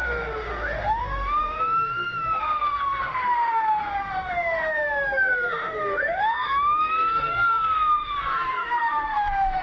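At least two fire-truck sirens wailing out of step, each rising quickly in pitch and then falling slowly over about five seconds, over a steady low rumble.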